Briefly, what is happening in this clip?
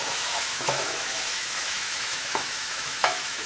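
Chicken pieces sizzling in hot oil and garlic in a nonstick pan, a steady frying hiss. A spatula stirring them gives about four short clicks and scrapes.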